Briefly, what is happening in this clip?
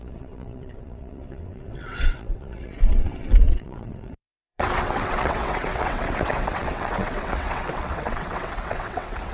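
Low thumps and knocks of a vehicle jolting slowly along a rough gravel lane, over a quiet rumble.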